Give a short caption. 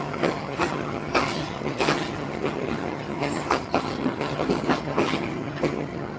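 Railway coach rolling slowly through a station yard, heard from on board: a steady rumble of the wheels on the rails, broken by irregular sharp clacks and knocks as the wheels cross rail joints and points.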